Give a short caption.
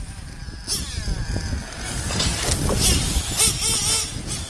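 Nitro engine of a radio-controlled truggy running at high revs, its pitch rising and falling again and again as the truck accelerates and slows around the track.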